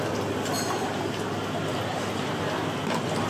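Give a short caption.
Busy food-stall kitchen noise: a steady background of voices with a few sharp clinks of metal utensils against bowls and pans.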